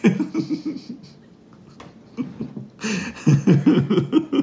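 A man laughing at his own joke: a short burst of laughter just after the start, then a longer run of rapid laughing from about three seconds in.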